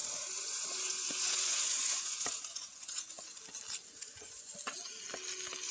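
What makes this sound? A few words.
sizzling food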